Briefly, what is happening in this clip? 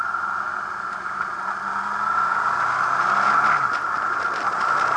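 Motorcycle riding sound from a camera on a Honda VFR800 VTEC: steady wind rush over the running V4 engine, at a steady cruising pace.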